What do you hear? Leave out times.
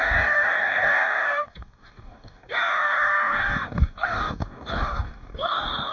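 A young woman screaming close to the microphone: a run of long, harsh screams with short gaps between them.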